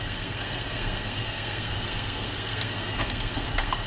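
A few computer mouse clicks, several of them as quick double clicks, over a steady low hum of room noise.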